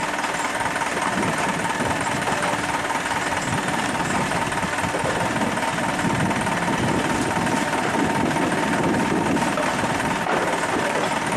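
Idling diesel engine of a small cab-over garbage truck, a steady mechanical running with no revving. A few light knocks sound over it, with one sharper knock about ten seconds in.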